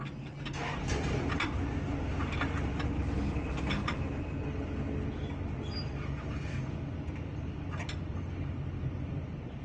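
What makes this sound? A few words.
wrench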